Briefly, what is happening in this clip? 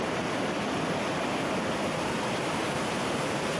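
Mountain river running fast over rocks in white-water rapids: loud, steady rushing water.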